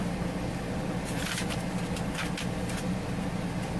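Paper pages of a handmade journal being handled and turned: a few short, crisp rustles starting a little over a second in, over a steady low hum.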